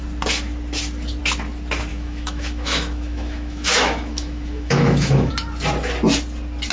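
Metal spoon scraping and tapping against a bowl and a foil tray as a creamy topping is scooped and spread: a run of short scrapes and clicks, with a few louder knocks around the middle and near the end. A steady low hum runs underneath.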